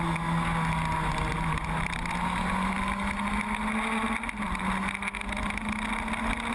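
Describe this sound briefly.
Yamaha YZF-R1 SP inline-four engine running hard, heard from the bike itself, its pitch rising and falling with the throttle.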